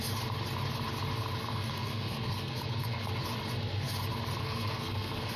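Epoxy resin being stirred in a plastic cup: soft, uneven swishing and scraping over a constant low hum.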